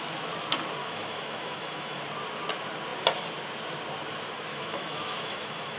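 Hot oil sizzling steadily in a pan as battered cauliflower pieces are lifted out with a metal skimmer after deep-frying, with a few sharp clicks, the loudest about two and a half seconds in.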